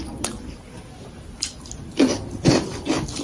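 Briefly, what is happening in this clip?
Close-up eating sounds of someone eating rice and chicken curry by hand.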